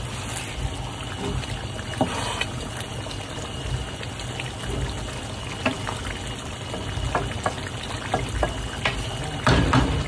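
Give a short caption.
Food sizzling steadily in a cooking pot.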